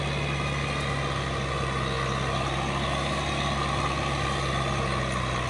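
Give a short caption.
Kubota M6040SU tractor's four-cylinder diesel engine running steadily under load while its rear rotary tiller churns wet paddy mud, gradually getting louder as it comes closer.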